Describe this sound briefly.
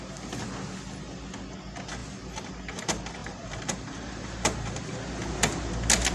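Irregular clicks and ticks of a screwdriver working the screws and a connector out inside an opened Kyocera ECOSYS M6630 colour laser printer.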